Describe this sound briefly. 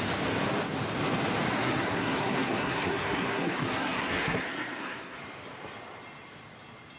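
Freight cars rolling past on steel rails, with a steady rumble and clatter of wheels.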